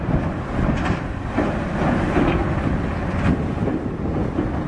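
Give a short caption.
Caterpillar 320D excavator working.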